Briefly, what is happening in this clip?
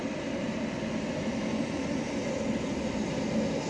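Noritsu QSF-V50 minilab film processor running, with a steady mechanical hum from its drive turning the rack gears and shafts in the processing tanks.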